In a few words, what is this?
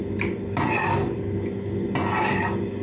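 spoon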